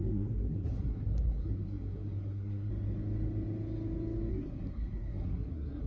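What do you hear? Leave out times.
Car driving on a paved road, heard from inside the cabin.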